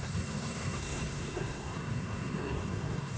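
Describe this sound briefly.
Gas burner flame running under a steel wok of heating liquid.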